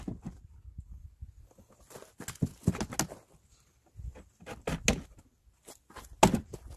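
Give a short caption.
Work boots stepping up and down on wooden porch steps, with irregular thuds and knocks from the treads and boards.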